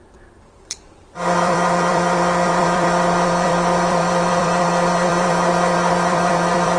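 Electric heat gun switched on about a second in, its fan motor running with a steady hum and rush of air as it shrinks heat-shrink tubing over a wire connection, then switched off shortly before the end.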